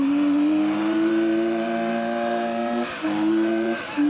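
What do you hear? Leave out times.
BMW E36 3 Series engine held at high revs in a burnout, its rear tyres spinning on the tarmac.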